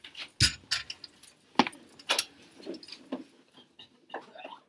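Irregular clicks, rattles and a few knocks of small objects being handled, with one duller thump about half a second in.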